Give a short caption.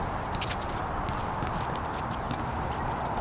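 Tennis ball being struck by racket and bouncing on a hard court: a few sharp pops.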